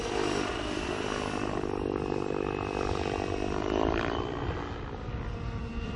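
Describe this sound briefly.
Radio-controlled model helicopter flying aerobatics.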